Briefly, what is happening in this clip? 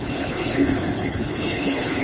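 Union Pacific intermodal freight train of trailers on flatcars rolling past close by: a steady loud rumble and clatter of steel wheels on rail, with a wavering high squeal from the wheels.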